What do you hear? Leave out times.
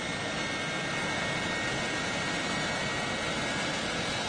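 McDonnell Douglas MD-87 air tanker's twin rear-mounted Pratt & Whitney JT8D turbofans running at taxi power: a steady jet roar with high turbine whines.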